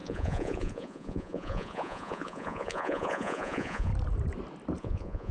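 Kayak paddle strokes: water splashing and dripping off the blades in an irregular patter. There are two heavier low rumbling thumps, about four seconds in and again just before the end.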